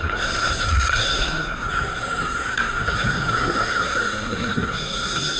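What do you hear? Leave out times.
Underwater sound of a scuba dive.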